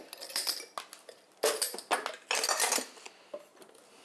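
Metal teaspoon clinking against glass as cane sugar is spooned from a glass jar and stirred into a glass of yeast and warm milk: quick clinks in two busy clusters, quieter for the last second or so.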